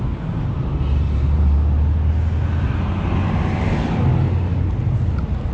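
Wind rumbling on the microphone, with a broad hiss that swells and fades about three and a half seconds in.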